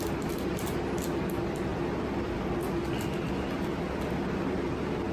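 Steady low room hum, with faint scattered crinkles of a wrapper being peeled off a chocolate-covered wafer bar.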